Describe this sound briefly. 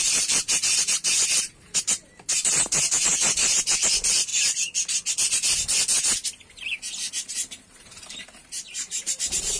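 Flock of budgerigars chattering.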